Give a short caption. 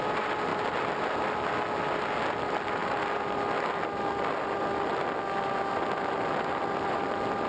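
Motor and propeller of a 37-inch RC plane, recorded by its onboard camera in flight: a steady, pitched drone holding nearly the same note, with dips and rises in pitch now and then, over constant rushing wind noise.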